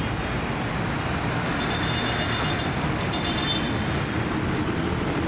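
Steady, dense road traffic noise from a busy city street, with jeepneys, buses and motorcycles running and passing.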